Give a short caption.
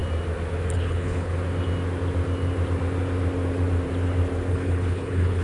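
Claas Jaguar 970 self-propelled forage harvester chopping silage maize and blowing it into a trailer pulled alongside by a tractor.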